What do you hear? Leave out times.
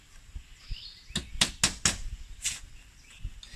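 Sharp strikes of a tool on bamboo, some single and some in quick runs of four or five, with small birds chirping between them.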